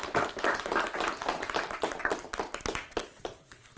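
Audience applauding with many hands clapping, dying away about three and a half seconds in.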